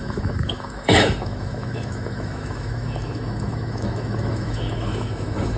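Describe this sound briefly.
Wooden spatula stirring a thick beef and potato stew in a wok.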